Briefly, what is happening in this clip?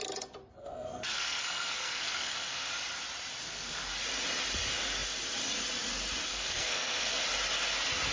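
Workshop tool work.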